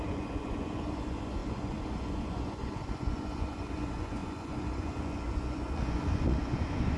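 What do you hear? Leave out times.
Bryant Legacy Line 214DNA heat pump's outdoor unit running a defrost cycle: a steady mechanical hum with a few steady tones. It is a dry defrost, the coil not frozen.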